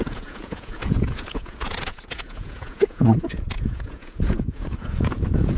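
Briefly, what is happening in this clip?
A bike riding over a rough, rocky trail: continuous irregular clattering and rattling knocks over a rumble of wind on the microphone.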